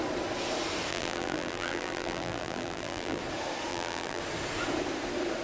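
Gimson steam beam engines running: a steady low mechanical rumble, with a hiss that swells and fades about every two and a half seconds in time with the strokes.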